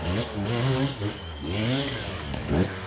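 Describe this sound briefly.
Enduro dirt-bike engines revving up and down again and again, blipping and holding the throttle as the riders claw up a steep, loose forest climb.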